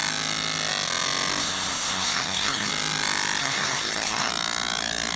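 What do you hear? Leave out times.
Galvo laser marker engraving a hatch fill into a metal plate: a loud, continuous buzzing with shifting, sliding whine tones as the scanner mirrors trace the fill lines.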